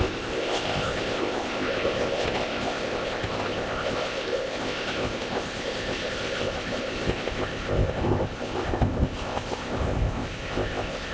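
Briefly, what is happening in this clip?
Passenger train running along the line, heard from aboard: a steady rumble with wheels clacking over the rail joints.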